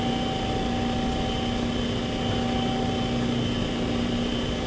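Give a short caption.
Steady electrical hum and hiss with a few fixed tones.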